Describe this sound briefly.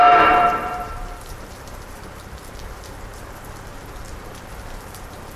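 Horror film score.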